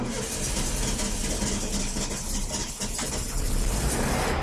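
A car engine running steadily at idle.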